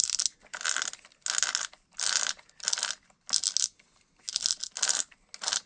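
Arrma Big Rock's gear mesh turned back and forth by hand as freshly injected grease is worked into the gears. It makes a rhythmic rasping stroke about twice a second.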